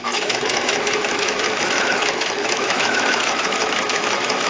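Bernina 1008 sewing machine running steadily at speed, its needle stitching rapidly through curtain fabric and track.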